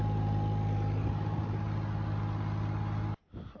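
John Deere tractor's diesel engine running steadily, heard loud from the driver's seat. It cuts off abruptly about three and a half seconds in, and a man's voice follows briefly.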